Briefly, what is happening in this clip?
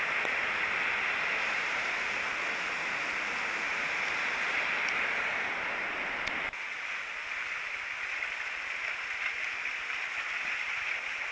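Steady rush of a rain-swollen river pouring over a weir and through whitewater rapids.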